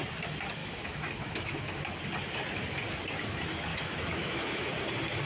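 Honda City's engine running steadily, overlaid by irregular light clicks and knocks from hands handling hoses and wiring in the engine bay. The hum grows a little louder near the end.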